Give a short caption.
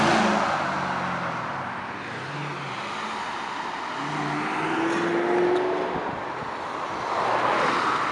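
Cars accelerating away one after another, each engine note swelling as it passes and climbing in revs, with tyre and road noise between.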